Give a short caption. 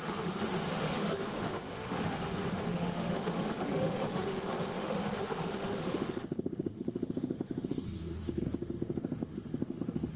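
CC203 diesel-electric locomotive hauling a passenger train past at close range: a steady diesel drone over loud wheel-and-rail noise.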